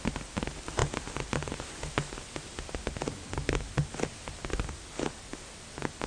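Fingertips and long nails tapping and scratching on a smooth black padded surface, in quick irregular taps several a second, as ASMR triggers.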